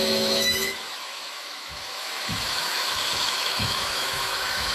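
Makita grinder cutting recesses into wood for raised-bar brackets. Its motor runs with a steady hum and cuts off about a second in, followed by a rough hissing scrape with a few dull knocks.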